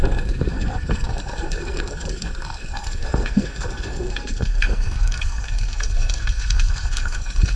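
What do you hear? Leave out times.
Underwater sound during a freediving spearfishing dive: a low rush of water movement.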